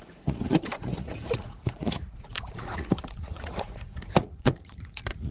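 Small wooden outrigger fishing boat at sea: a steady low rumble of wind and water against the hull, with many sharp clicks and knocks as a plastic tackle box and a metal jig are handled aboard.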